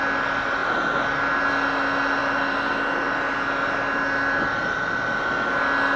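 Handheld electric heat gun running steadily, its fan blowing hot air with an even rush, a low hum and a higher steady whine.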